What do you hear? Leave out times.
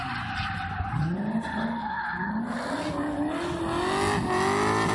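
BMW 3 Series drift cars revving up and down in repeated sweeps while their spinning rear tyres squeal and screech through the slides.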